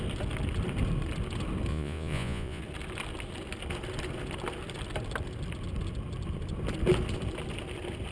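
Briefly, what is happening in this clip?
Mountain bike riding over a dirt and gravel singletrack.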